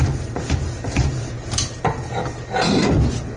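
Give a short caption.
Rolling pin rolling out paratha dough on a hard board.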